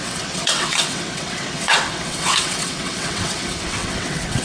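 A spoon clicks against a bowl four times while stirring idiyappam strings with grated coconut and sugar, with soft stirring between the clicks.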